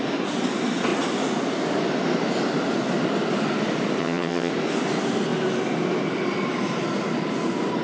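Bombardier R179 subway train pulling into the station and slowing: a steady rumble of wheels on rail, with a faint falling whine in the second half as it brakes toward a stop.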